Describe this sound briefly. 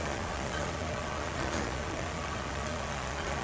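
Steady low engine rumble with street traffic noise.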